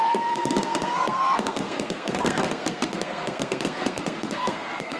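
Fireworks exploding in a dense, crackling barrage of sharp bangs, many a second. A thin whistle rises slightly in pitch over the first second and a half.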